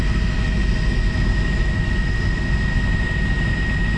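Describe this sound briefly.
Helicopter's turbine engine and rotor running steadily, heard from a passenger's seat: a loud, even drone with a steady high whine on top.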